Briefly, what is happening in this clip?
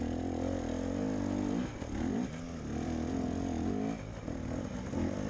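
KTM enduro motorcycle engine revving up and down without pause as it climbs a steep, rocky trail.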